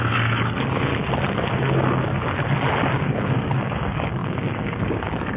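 Kubota BX sub-compact tractor's three-cylinder diesel engine running steadily as the tractor clears snow, with a constant low hum under a rushing noise.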